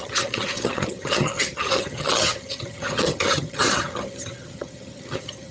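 A utensil stirring poutine in a paper cup, faint soft scrapes and squishes with a few sharper clicks, followed by quiet chewing.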